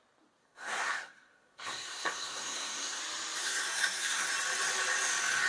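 A handheld power tool gives a short burst about half a second in, then starts up again and runs steadily and loudly.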